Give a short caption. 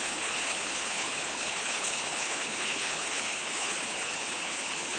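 Heavy rain falling steadily on leaves and puddled muddy ground: a constant, even hiss.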